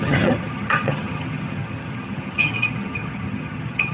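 Metal kitchen utensils clinking a few times, short clicks with a brief ring, sharpest about a second in, after a short rustle at the start, over a low steady hum.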